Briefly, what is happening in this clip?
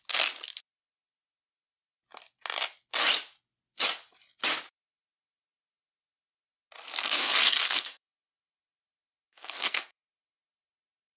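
Narrow Velcro hook-and-loop straps being ripped off a wide Velcro strap: about eight separate rips, mostly short.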